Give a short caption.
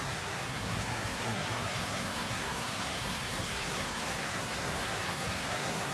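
Cars and motorbikes driving through a flooded street: a steady rush of tyre spray and moving water over a low rumble of engines.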